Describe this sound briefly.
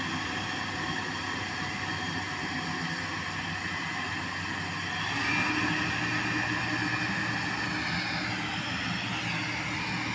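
Motor grader's diesel engine running steadily at work.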